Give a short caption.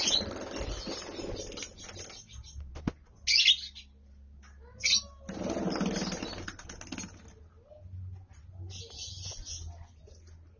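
Small cage birds fluttering their wings in an aviary.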